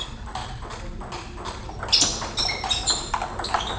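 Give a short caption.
Table tennis ball clicking back and forth off the bats and the table during rallies. The sharp ticks come in quick runs, with short pauses between points.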